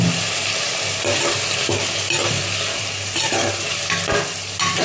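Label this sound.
frying pan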